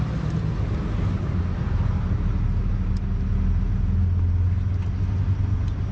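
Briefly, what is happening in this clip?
A vehicle engine, most likely the tow truck's, runs steadily at idle while a tow-truck wheel-lift strap is ratcheted tight around a tire.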